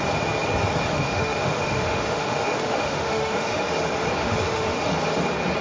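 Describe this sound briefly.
Manual metal lathe running and cutting: a steady high whine over a mechanical rumble and hiss.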